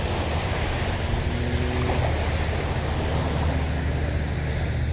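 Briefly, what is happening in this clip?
Steady wash of small waves on a sandy lagoon beach, with wind rumbling on the microphone.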